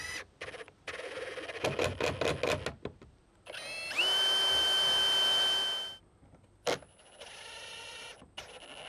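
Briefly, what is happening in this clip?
A cordless drill and a cordless impact driver running in several separate bursts while drilling a pilot hole and driving screws through plywood into a chainsaw's plastic handle. It opens with a steady motor whine. Later runs speed up and slow down, and some carry the quick rattling clicks of the impact driver hammering.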